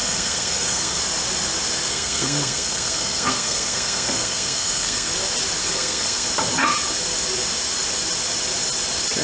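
A few faint metal clicks and knocks as the Audi front differential is worked out of the transmission case, the loudest about six and a half seconds in, over a steady background hiss.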